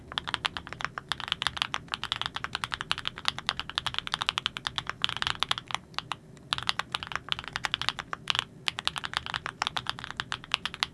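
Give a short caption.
Continuous fast typing on a Klein Mont Cervin custom mechanical keyboard with Kinetic Labs Candy Vanilla switches: a dense stream of key clacks, broken by a few short pauses.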